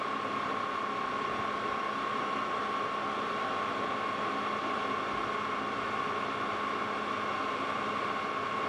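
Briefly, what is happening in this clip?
Lodge & Shipley geared-head engine lathe running at low speed, about 136 rpm, with a steady gear whine; it spins a rough cast iron pulley while the boring bar is fed in without cutting yet.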